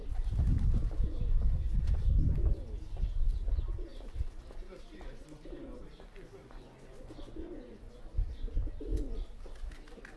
Pigeons in baltimarket near Baltijaam
Pigeons and local customers passing by. (jaak sova)